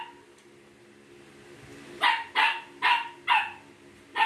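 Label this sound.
dog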